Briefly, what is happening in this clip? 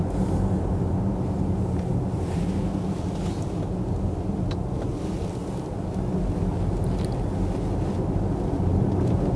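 Steady low road and tyre rumble heard inside the cabin of a Porsche Taycan electric car driving on a country road.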